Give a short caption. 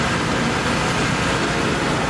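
JCB Hydradig wheeled excavator's diesel engine running steadily as the machine slowly drives a trailer.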